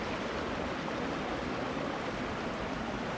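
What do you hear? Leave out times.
Shallow rocky stream running over boulders: a steady rush of water.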